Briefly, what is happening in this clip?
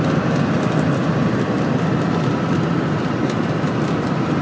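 Steady road and engine noise of a truck heard from inside the cab while driving along a highway, even and unchanging throughout.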